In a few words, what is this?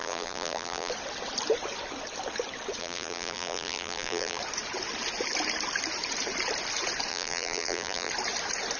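river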